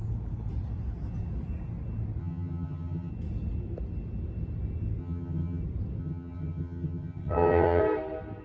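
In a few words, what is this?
train horn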